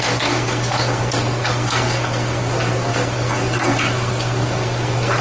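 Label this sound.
cable handling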